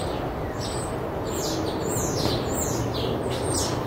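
Wild songbirds chirping, a quick run of short, high, falling chirps, two or three a second, faint against outdoor background noise.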